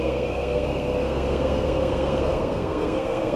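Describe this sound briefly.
Motorcycle riding at steady speed, engine running under a continuous rush of road and wind noise.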